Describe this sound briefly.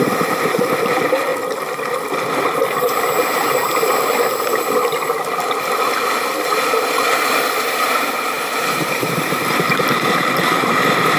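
Underwater sound of a scuba diver's regulator, heard through a camera housing: a steady rushing of bubbles that swells and fades in slow breathing cycles, with a brief hiss of inhalation between them.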